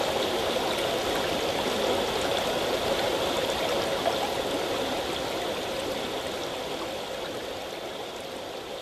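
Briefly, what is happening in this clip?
River water flowing steadily, a constant rush with no other events.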